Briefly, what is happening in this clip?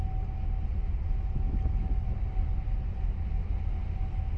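Steady low engine rumble of a vessel on the water, with a thin steady whine above it.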